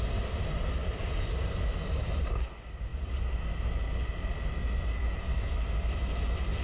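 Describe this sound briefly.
Ducati Monster's twin-cylinder engine pulling away and accelerating, its pitch rising in steps as it goes up through the gears.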